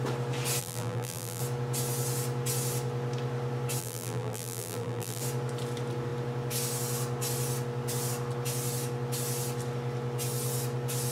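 Aerosol spray-paint can spraying in a dozen or more short hissing bursts with brief gaps between them, laying a coat of paint on a chrome handlebar. There is a single sharp tap near the start.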